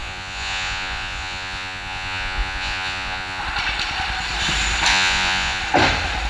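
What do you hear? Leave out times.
Ice hockey play in an indoor rink: a steady hiss of skate blades scraping the ice.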